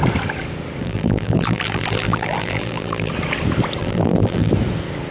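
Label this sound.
water splashing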